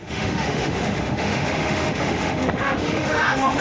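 Wind buffeting the microphone and the steady road and engine noise of a moving truck, heard from its open cargo bed.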